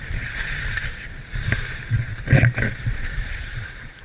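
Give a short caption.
Skis sliding and scraping over packed snow while the skier descends.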